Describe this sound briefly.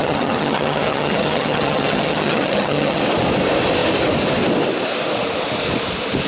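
Freight train of loaded double-deck car-transporter wagons rolling past, with a steady noise of wheels running on the rails.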